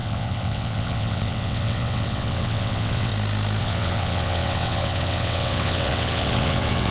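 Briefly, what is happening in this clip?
New Holland tractor's diesel engine pulling a tined field cultivator through the soil.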